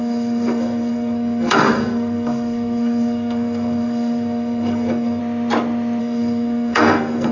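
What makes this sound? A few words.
lathe toolpost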